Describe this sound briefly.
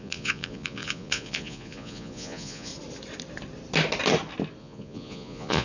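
Small clicks and knocks of a USB cable being handled on a wooden desk and its plugs pushed into a power bank and a tablet.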